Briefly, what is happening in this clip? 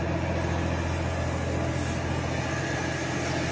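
Fire engine's motor idling steadily while it feeds the hose lines.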